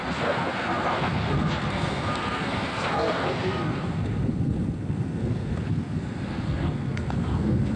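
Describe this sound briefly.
Heavy earthmoving equipment at work: a backup alarm beeping in short, evenly spaced tones over a steady low engine rumble.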